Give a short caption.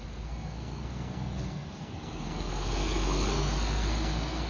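Large diesel coach buses running close by at a roadside stop, with a low steady drone.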